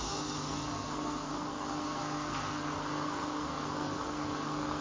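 Low, steady electric hum with two constant tones, from the InMoov robot's arm servos holding and moving under load as it pours a glass of wine.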